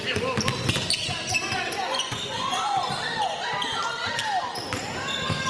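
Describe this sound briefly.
A basketball bouncing on a hardwood gym floor during play, with players' and onlookers' voices, all echoing in a large gym.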